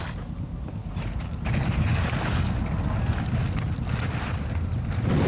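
Wind buffeting the microphone: a steady low rumble with hiss, easing off for about a second near the start and then gusting louder again.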